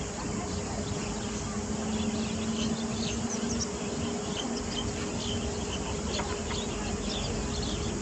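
Steady outdoor background noise with a constant low hum and many short, faint high chirps scattered through it.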